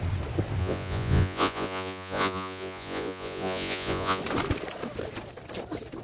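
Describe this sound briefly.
Scattered light clicks and rustles of thin bamboo kite sticks and string being handled and tied, with a faint steady high-pitched whine underneath.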